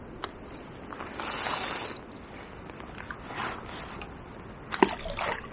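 Steady outdoor noise of wind and moving river water. There is a single click about half a second in, and a short cluster of sharp clicks and rustles near the end as the fishing rod and reel are handled.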